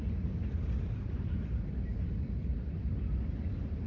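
Steady low rumble of a long freight train of covered hoppers and boxcars rolling along the yard track.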